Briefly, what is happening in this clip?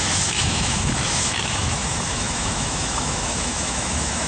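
Small 0-4-2T narrow-gauge steam locomotive moving off slowly.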